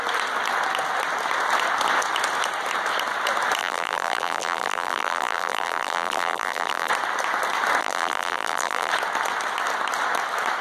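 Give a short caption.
Audience applauding steadily, with one close pair of hands standing out as a regular run of sharp claps over the general clapping.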